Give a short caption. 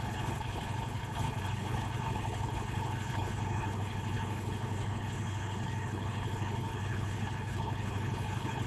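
Engine of a sand-dredging pontoon running at a steady, unchanging speed, a deep continuous hum with no revving.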